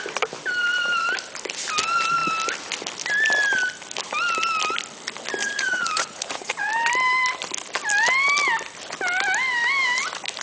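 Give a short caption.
Newborn Miniature Pinscher puppy crying.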